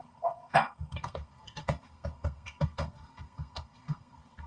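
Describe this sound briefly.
Hands patting and pressing a ball of yeast dough flat on a granite countertop.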